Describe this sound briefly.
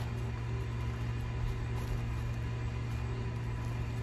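A steady low machine hum, with a few faint ticks and rustles as a small plastic nursery pot and potting soil are handled.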